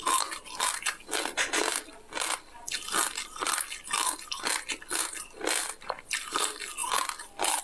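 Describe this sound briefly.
Close-miked biting and chewing of frozen passion fruit coated in sesame seeds: the ice crunches and crackles in a quick, unbroken run of sharp cracks.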